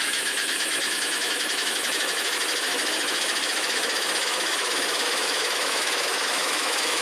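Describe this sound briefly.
Simplex 0-6-0 5-inch gauge live steam locomotive running under steam, a rapid chuffing exhaust beat over a steady steam hiss.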